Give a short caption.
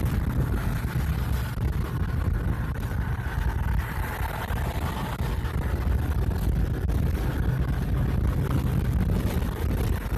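Steady road and engine noise of a car cruising at highway speed, heard inside the cabin, mostly a low rumble.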